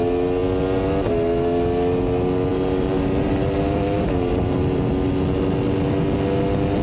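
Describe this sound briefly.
Aprilia Tuono V4's V4 engine under hard acceleration: the revs climb and drop at each of several quick upshifts.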